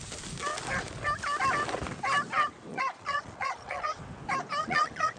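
Several beagles baying on a rabbit's scent, a rapid string of short, pitched cries that overlap and carry on without a break.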